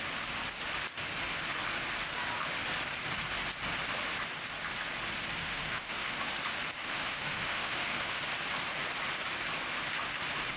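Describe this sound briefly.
Heavy rain pouring steadily onto clay-tiled roofs, paving and garden plants, a dense, even hiss of falling water.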